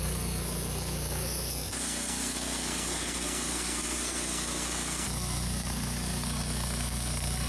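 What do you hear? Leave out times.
Wood-Mizer LT15 Start portable band sawmill running steadily while its band blade cuts boards from a Douglas fir log.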